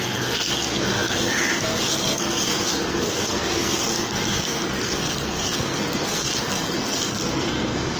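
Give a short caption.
Hands kneading and squeezing raw beef mince mixed with chopped onion, spices and crumbled omelette in a glass bowl, giving soft wet squishing that comes and goes, over a steady low hiss.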